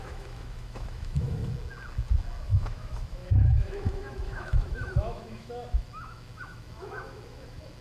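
Footsteps on dirt and low thumps, the loudest about three and a half seconds in. From about four seconds in, dogs yap over and over in short high yelps.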